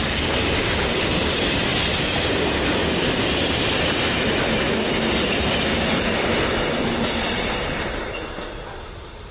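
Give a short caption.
Long container train of loaded flat wagons, hauled by a Siemens Vectron electric locomotive, rolling past at speed with wheels clattering over the rail joints.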